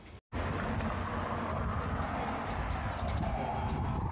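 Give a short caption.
Wind buffeting a phone's microphone outdoors, an irregular low rumble over general street noise.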